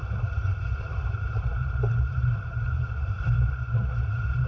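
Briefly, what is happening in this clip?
Heavy wind rumble on the microphone over water rushing and splashing past the hulls of a Farrier Tramp folding trimaran sailing fast through choppy sea, with a few sharp knocks scattered through.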